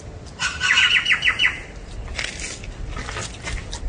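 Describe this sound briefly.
German shepherd puppy chewing a raw chicken leg quarter: scattered wet clicks and crunches of teeth on meat and bone.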